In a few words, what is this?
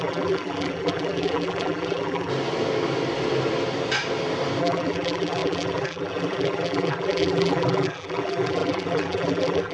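forge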